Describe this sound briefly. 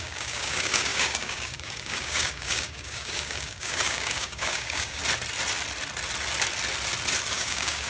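Tissue paper and plastic wrapping rustling and crinkling continuously as hands fold it back and lift folded clothes out of a box, with irregular crackles throughout.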